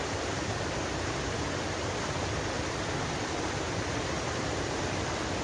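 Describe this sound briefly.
Loud, steady rush of a powerful waterfall, the water coming down with great force.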